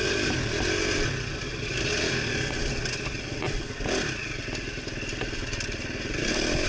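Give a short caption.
Dirt bike engine at speed on a trail, revving up and down as the throttle is opened and closed.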